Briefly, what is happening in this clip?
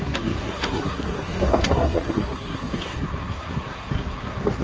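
Kubota M6040 tractor's diesel engine running steadily under load while pulling a disc plow through wet paddy soil, with a steady whine over the low rumble and scattered clanks from the plow and steel cage wheels.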